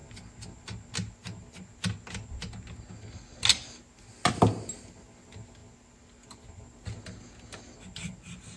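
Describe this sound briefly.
Scattered light clicks and taps of small metal parts and hand tools being handled while a Nakamichi 680ZX cassette deck's tape transport is reassembled, with a few louder knocks.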